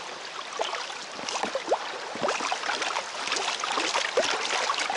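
A small forest stream gurgling and trickling, with scattered sharp clicks, knocks and short creaks as rubber boots step onto the old, rotting logs laid across the water; the sharpest knock comes about one and a half seconds in.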